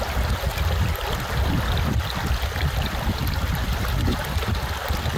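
Shallow river running over a stony, gravelly bed: a steady rush of water with a low rumble underneath.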